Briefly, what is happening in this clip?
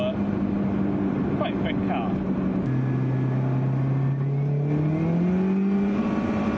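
Saab 900's 16-valve turbocharged four-cylinder engine heard from inside the cabin while driving.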